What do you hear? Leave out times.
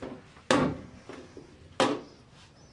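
Plastic toilet seat and lid knocking and clicking against the bowl as they are handled and set down: a few sharp knocks.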